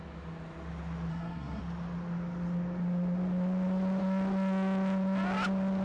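Ferrari sports cars in a slow parade driving past, their engines running steadily and getting louder as they come close. About five and a half seconds in, a short rising rev.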